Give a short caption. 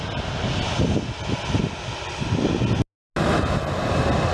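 Boeing 737-800's CFM56 jet engines running steadily as the airliner touches down and rolls out along the runway, with a faint whine over the roar.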